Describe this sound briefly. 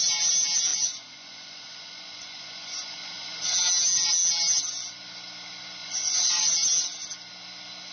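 The carbide teeth of a Diablo oscillating multi-tool blade being ground on the spinning grooved grinding wheel of a Tiger's Teeth blade sharpener.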